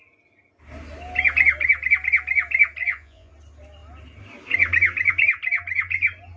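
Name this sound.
bulbul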